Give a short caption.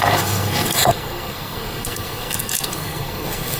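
Small hard clicks and taps of toy parts being handled: a clear plastic window insert fitted into a Matchbox toy truck's cab.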